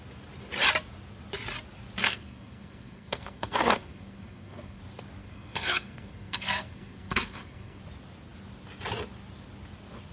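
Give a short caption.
Irregular scraping strokes of a mason's trowel working mortar against concrete blocks.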